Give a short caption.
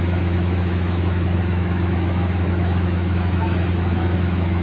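Steady low engine drone of a parked fire engine running at constant speed, over the noise of a busy street.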